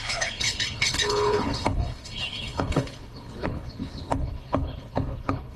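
Butcher's cleaver chopping goat meat on a wooden log chopping block: a run of sharp chops, about one or two a second, starting about two seconds in.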